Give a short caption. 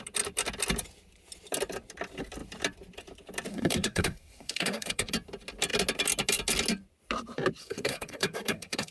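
Hand ratchet clicking in short runs with brief pauses while the small acorn nuts holding a steel console safe's bottom bracket are tightened.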